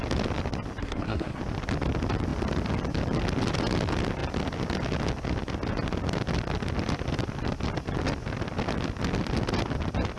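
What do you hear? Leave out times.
BMW motorcycle riding along at road speed, its engine and tyre noise mostly buried under heavy wind buffeting on the microphone.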